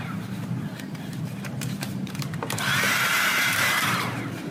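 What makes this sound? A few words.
heat gun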